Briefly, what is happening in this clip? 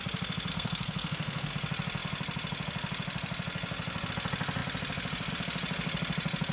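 The JAP two-cylinder petrol engine of a Road Machines contractor's monorail running steadily.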